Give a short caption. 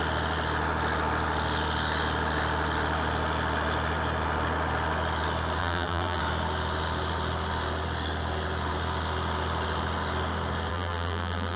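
Oliver 1955 tractor's engine running steadily at an even speed as the tractor travels down the road.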